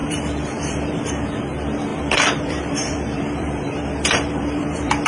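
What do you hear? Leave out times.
Kitchen utensils clinking: a handful of short, sharp clicks as a chef's knife is laid down on the counter and a metal spoon works in a steel sauce pan, the first clink the loudest. A steady hum runs underneath.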